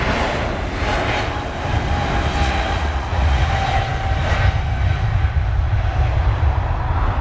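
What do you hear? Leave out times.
Boeing 777-300ER's two GE90-115B turbofans at takeoff thrust as the airliner rolls down the runway past the listener: a steady, deep rumble with a faint whine that slowly drops in pitch.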